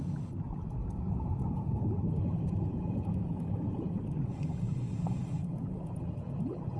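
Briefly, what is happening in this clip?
Scuba diver breathing through a regulator underwater.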